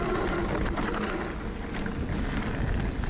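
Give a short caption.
Mountain bike riding down a dirt trail, heard from an action camera on the rider or bike: wind rushing over the microphone, tyres rolling and the bike rattling, with a few sharp knocks from bumps.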